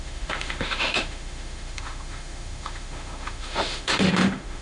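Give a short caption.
Hands working a ribbon-wrapped bouquet and a hot glue gun: faint rustling and handling noise with a few light knocks.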